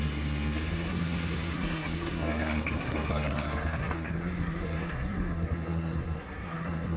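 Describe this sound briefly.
Kubota KX161-3SZ mini excavator's diesel engine running steadily under hydraulic load as the machine slews and works its boom, arm and bucket. The engine note dips briefly a few times as the load changes.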